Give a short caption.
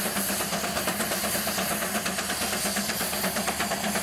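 Steam traction engine running steadily under load while pulling a plow, a continuous rapid exhaust beat over hiss.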